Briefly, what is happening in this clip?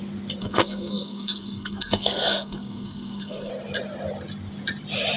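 Metal spoon clinking and scraping against a steel kadhai while stirring a watery potato and bean curry: a scattering of light clicks.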